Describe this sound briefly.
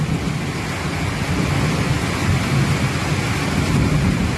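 Thunder rumbling over steady heavy rain during a lightning storm.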